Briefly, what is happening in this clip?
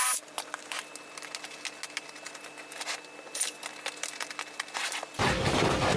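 Cordless drill running in short bursts, drilling out the rivets that fasten the old cover to a motorcycle seat's metal pan.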